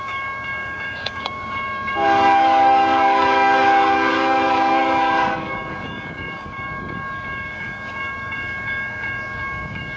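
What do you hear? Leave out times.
CSX diesel locomotive's multi-chime air horn sounding four long blasts as the train approaches, over the steady rumble of the diesel engine.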